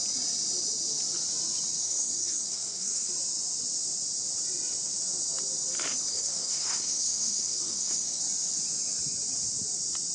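Steady chorus of insects such as crickets or cicadas, a continuous high-pitched drone with no breaks. A couple of faint short sounds are heard about five and a half and six and a half seconds in.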